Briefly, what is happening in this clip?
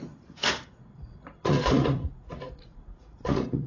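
Clunks and thumps of a Suzuki DR125's kick-start being kicked over, turning its stiff single-cylinder engine with the spark plug out to check for spark.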